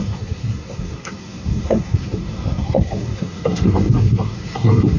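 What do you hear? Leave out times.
Irregular light knocks and clicks.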